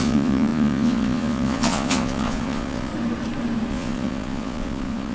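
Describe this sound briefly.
Steady low machine hum in a candy kitchen.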